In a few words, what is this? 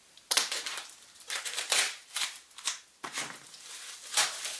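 plastic packaging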